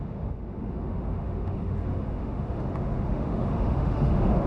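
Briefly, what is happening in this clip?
Jet engines of a Boeing 747 passing low overhead on its landing approach.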